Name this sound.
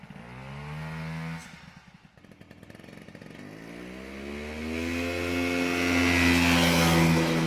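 snowmobile engine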